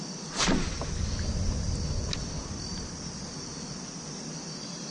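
Crickets chirping in a steady high trill, with a sudden sharp swish-like noise about half a second in and a single sharp click a couple of seconds later.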